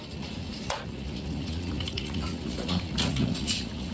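Wok of bok choy and squid in oyster-sauce broth simmering and sizzling on a portable gas stove, a steady hiss over a low hum, with a few light knocks of the spatula against the wok.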